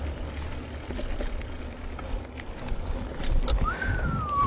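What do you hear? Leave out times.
Hardtail mountain bike ridden along a dirt trail: a steady low rumble of tyres over the ground and wind on the microphone, with frequent small rattles and knocks from the bike.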